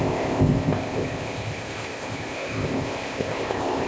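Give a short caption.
A Class 232 'Ludmiła' diesel freight locomotive passes with its engine humming.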